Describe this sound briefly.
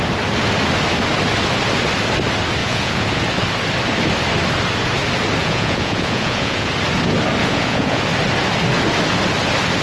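Drift ice crunching and scraping against the hull of the Garinko icebreaker as it pushes through pack ice.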